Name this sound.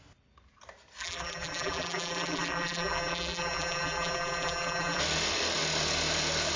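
small engine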